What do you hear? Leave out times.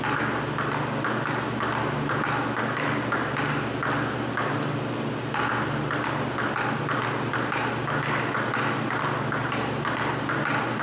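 Table tennis balls being struck and bouncing.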